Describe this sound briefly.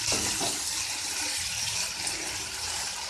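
Cauliflower, potato and peas with tomato purée sizzling steadily in a frying pan over a high flame while a spatula stirs them.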